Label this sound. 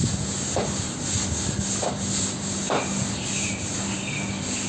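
broom scrubbing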